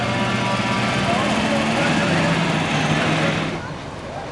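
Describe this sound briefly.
A motor engine running loud and close, steady.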